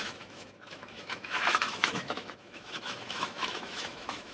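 Wrapping paper rustling in short, irregular spells, with handling noise, as a packed item is unwrapped.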